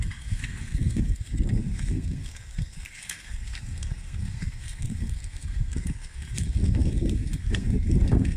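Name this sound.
wind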